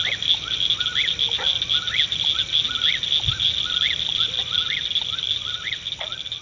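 Nature-sound ambience bed: a steady high insect chorus with a short chirping call repeated about once a second, beginning to fade near the end.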